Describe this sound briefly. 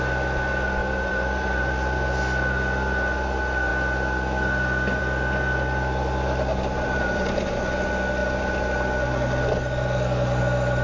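Kubota BX subcompact tractor's three-cylinder diesel engine running steadily under load while driving a rear PTO chain-drive rotary tiller through loose soil, with a steady high whine alongside.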